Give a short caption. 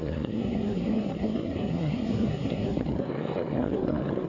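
Airflow from hang glider flight buffeting a helmet-mounted GoPro Hero2's microphone: a loud, steady low rush of wind noise.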